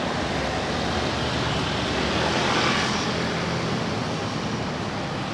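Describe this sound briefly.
Road traffic passing close by: cars and a large box truck driving past.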